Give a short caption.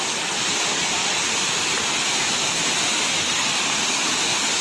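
Small river waterfall pouring over rocks into a pool: a steady, unbroken rush of water.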